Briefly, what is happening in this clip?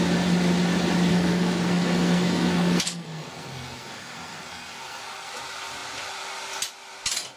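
Old Colchester lathe running under power while cutting a metric thread, with a steady whine.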